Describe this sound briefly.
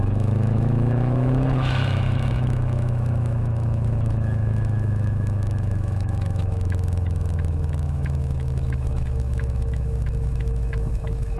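Car engine and road noise heard inside the cabin through a dashcam's built-in microphone.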